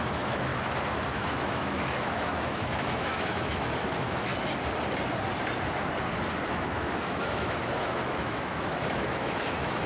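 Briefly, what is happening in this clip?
Freight cars rolling past on steel wheels: a steady rumble of wheels on rail, broken by scattered clacks as the wheels cross rail joints.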